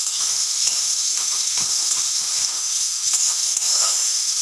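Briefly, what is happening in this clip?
Sliced onions frying in hot oil in a metal kadai.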